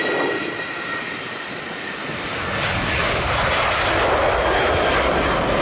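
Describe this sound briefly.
Jetstar Airbus A320-family jet taking off: its engines at takeoff thrust through the roll, lift-off and climb-out.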